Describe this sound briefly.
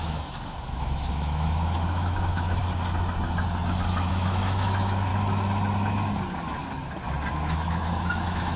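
Bulldozer diesel engine working under varying load.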